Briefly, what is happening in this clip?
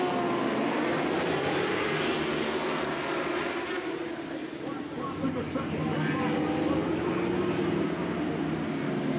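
Superbike racing motorcycles at full throttle.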